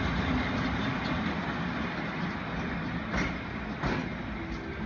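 Electric locomotive running light along the track, with a steady rumble of wheels on rails and sharp clicks from the rail joints about three and four seconds in. It fades slowly as it draws away.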